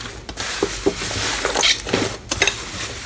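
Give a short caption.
Hands squishing, pressing and stretching foamy slime on a plate and in a glass dish: a dense string of small wet crackles and pops, with occasional knocks of slime and fingers on the dish.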